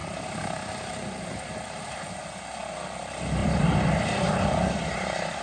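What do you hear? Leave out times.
Airbus H145 air ambulance helicopter lifting off and climbing away: steady rotor and twin-turbine noise with a steady high whine.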